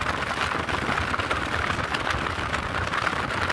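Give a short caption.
A vehicle driving steadily along a road, heard from on board: a constant rumble of engine and road noise with a rush of air, unbroken throughout.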